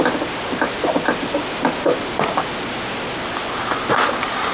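Irregular light clicks from the front control knobs of a 1972 Zenith Circle of Sound clock radio being handled while it is switched over to AM, with one louder click about four seconds in; little else is heard from the radio.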